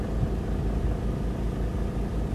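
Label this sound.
vehicle engine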